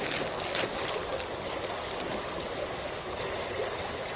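Shallow creek water running steadily over rocks, with a few short crackles of plastic being handled and cut in the first second or so as a hard plastic reagent packet is snipped open inside a bag.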